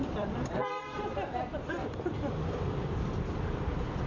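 A car horn toots briefly about a second in, amid shouting voices and the noise of a car moving off.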